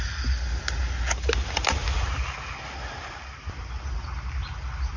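A few short, sharp clicks, the loudest about two seconds in, over a faint low outdoor background: handling noise from a baitcasting rod and reel while a lure is retrieved.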